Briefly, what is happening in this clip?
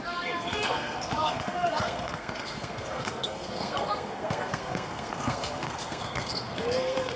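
Players shouting to each other during a small-sided football game, with the ball being kicked and footsteps on the hard court, many short knocks among the voices.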